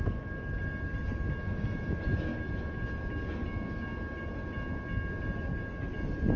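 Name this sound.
freight train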